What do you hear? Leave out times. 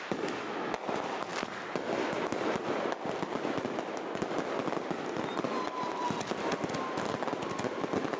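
Aerial fireworks display: a dense, continuous run of bangs and crackles from shells bursting.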